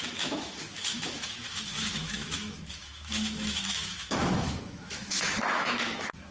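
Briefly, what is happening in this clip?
A 3x3 speedcube being turned at competition speed: a fast, dense run of small plastic clicks.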